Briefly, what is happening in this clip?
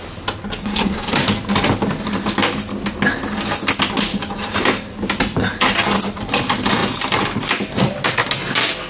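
A bunch of keys jangling and a key clicking and rattling in the lock of a boat's wooden cabin door, with many sharp clicks and knocks as the door is worked open.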